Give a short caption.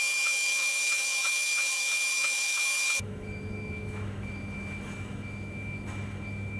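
CNC router spindle whining steadily at one high pitch.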